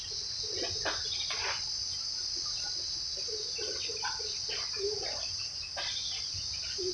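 A steady, high-pitched insect chorus, with short faint blips and clicks scattered through it.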